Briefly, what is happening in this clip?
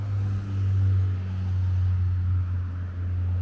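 Road traffic.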